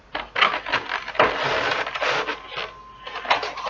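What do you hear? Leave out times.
Clear plastic blister packaging and a cardboard box being handled.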